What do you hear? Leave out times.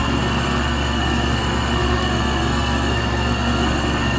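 A 2001 York central air conditioner's outdoor condensing unit running steadily: a constant hum with the rush of the top-mounted condenser fan, unchanging throughout.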